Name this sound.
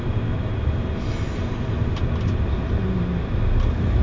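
car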